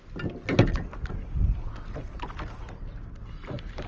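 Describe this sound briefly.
Irregular knocks and clicks of fishing rods and reels being handled aboard a small boat, over a low rumble.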